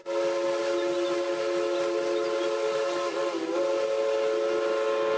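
Steam locomotive whistle blowing one long, loud blast, a chord of several notes held steady, with a brief dip in pitch about halfway through.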